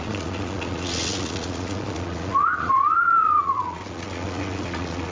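A short whistled note, a quick rise and then a slow rise and fall, about two and a half seconds in. Under it, pepperoni slices sizzle on a hot electric grill with a steady low hum.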